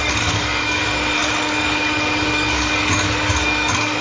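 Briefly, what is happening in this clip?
Electric hand mixer running steadily at one speed, its beaters whipping egg whites in a glass measuring cup.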